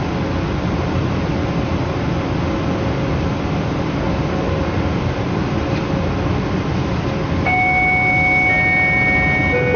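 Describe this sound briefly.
Detroit People Mover car, an automated train driven by linear induction motors, standing at a station with a steady electrical hum.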